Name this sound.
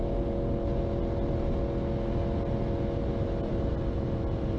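motorcycle engine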